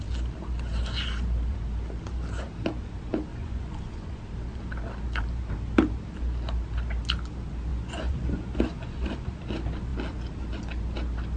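Close-up chewing and biting of oven-roasted chicken wings, with scattered small crunches, over a low steady hum.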